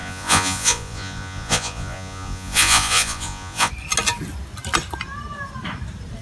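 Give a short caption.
A hand tool striking and chopping into dry, hard-packed earth while digging: about a dozen sharp knocks at uneven intervals, some in quick pairs.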